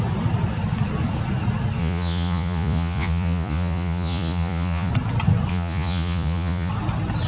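Steady high-pitched chorus of forest insects, with a short falling chirp every second or two.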